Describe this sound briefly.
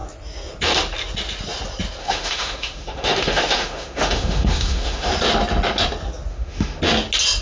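A vacuum cleaner's dust bin being emptied onto carpet: plastic beads, sequins, coins and gritty debris rustling and clinking as they spill out.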